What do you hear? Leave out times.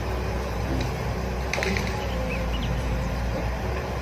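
Diesel engine of a tracked log-loading excavator running steadily while its grapple swings logs onto a truck, a low even rumble.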